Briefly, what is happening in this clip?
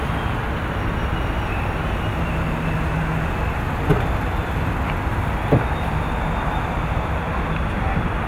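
Steady street noise of traffic and running vehicle engines, with a low hum and three brief sharp knocks.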